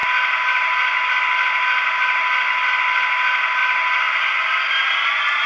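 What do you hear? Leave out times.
Soundtraxx Tsunami sound decoder in an HO-scale Norfolk Southern SD80MAC model, playing diesel locomotive sound through its small speaker: a steady running sound with a high whine.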